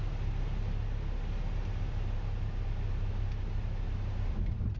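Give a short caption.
Cabin noise of a Piper PA-28 single-engine light aircraft landing: a steady engine drone and rush of air.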